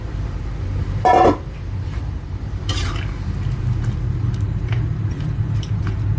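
Slotted metal spatula stirring sliced luffa in simmering water in an aluminium wok, with light scrapes and ticks over a steady low hum. There is one loud ringing metal clang about a second in, and a short scrape about two and a half seconds in.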